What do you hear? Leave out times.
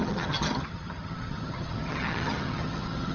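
A steady low engine hum runs throughout. Scrap metal clanks and rattles in plastic buckets as they are lifted and set down.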